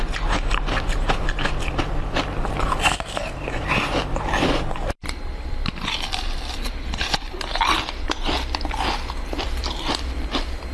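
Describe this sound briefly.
Close-miked biting and crunching of frozen jelly, a fast run of crisp cracks and crunches.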